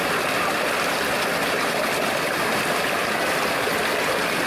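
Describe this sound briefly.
Running water from a small stream over rocks: a steady, even rush.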